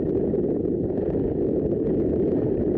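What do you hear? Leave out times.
Steady low rumble of road and wind noise from a car driving at highway speed, heard from inside the vehicle.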